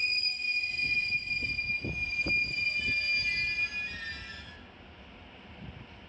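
JR Kyushu 813 series electric train squealing as it comes to a stop at the platform: a steady high-pitched ring with overtones that fades out about four seconds in. There are a couple of low knocks partway through.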